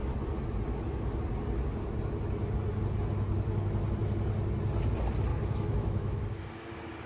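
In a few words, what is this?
truck engine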